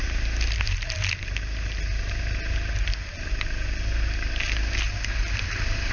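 Onboard sound of a kart at speed on a wet track: a heavy low rumble of wind and engine on the camera microphone, with the kart engine's note faintly underneath and dipping briefly about three seconds in as it goes through a corner. Crackling ticks of water spray and raindrops hitting the camera run throughout.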